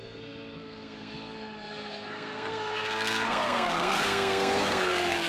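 Trophy truck's V8 engine at high revs, growing louder as the truck comes up and passes close by about three to five seconds in, its pitch dipping as it goes past. A hiss of tyres throwing dirt peaks with the pass, and the sound fades near the end.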